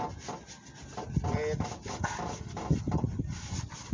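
Cloth or hand rubbing over dusty engine-bay parts in irregular scraping strokes, as the parts are wiped clean.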